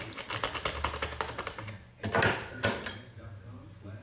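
Small clear plastic bag being opened and handled, its plastic crackling in rapid small clicks, with two louder crinkles about two and a half and three seconds in.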